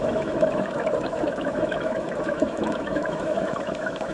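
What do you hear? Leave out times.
Underwater ambience recorded on a camera.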